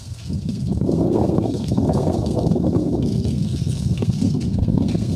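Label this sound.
wind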